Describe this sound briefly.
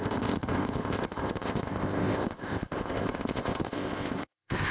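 Hero Xpulse 200 motorcycle being ridden, its single-cylinder engine running under heavy wind rush on the microphone.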